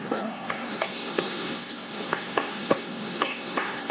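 Diced zucchini, red onion and raisins sizzling steadily in a hot stainless steel pan. A wooden spatula stirs them, knocking against the pan again and again.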